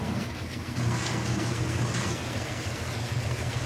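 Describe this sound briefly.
Steady low hum of laundromat machines running.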